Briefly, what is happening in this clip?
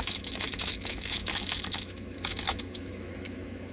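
Precision screwdriver driving the small hard-drive caddy screws back into a laptop: runs of light metallic clicks and scrapes in bursts, with a few sharper taps.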